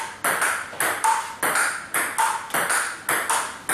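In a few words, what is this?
table tennis ball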